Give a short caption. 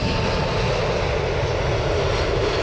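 A British Airways Airbus A380's four Rolls-Royce Trent 900 jet engines at takeoff.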